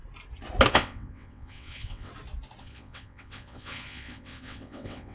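Two sharp knocks close together about a second in, then light rustling and rubbing of cardstock as a hand presses and smooths a glued paper liner.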